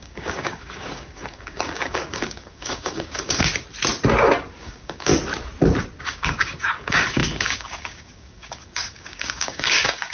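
Small plastic bags of leftover diamond painting drills crinkling as they are handled and packed, with irregular rustles and sharp clicks.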